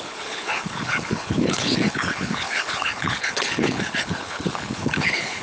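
A French bulldog snuffling and grunting as it pushes its muzzle through sandy dirt: a string of short, low, irregular noises with small scuffs.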